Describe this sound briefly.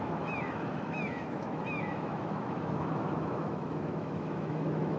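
Steady traffic rumble.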